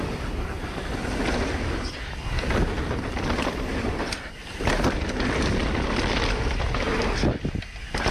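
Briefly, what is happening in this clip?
Wind rushing over the microphone with the rolling noise, knocks and rattles of a mountain bike riding fast down a dirt trail, surging and easing with speed.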